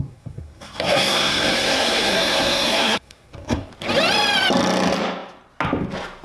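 Cordless drill boring into a birch plywood panel in two runs. The first is a steady whine lasting about two seconds. The second starts about a second later, its pitch climbing as the motor spins up, and then winds down. A few light knocks of the tool being handled come between the runs.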